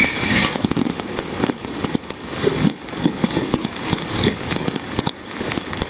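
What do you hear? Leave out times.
Many fireworks going off at once across a city, a dense, unbroken run of crackling pops and bangs.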